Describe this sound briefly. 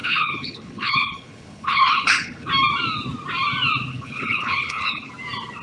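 Animal calls: rapid runs of short, harsh, pitched notes throughout.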